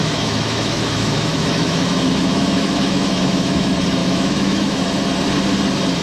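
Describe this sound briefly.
Opel Manta's engine idling steadily.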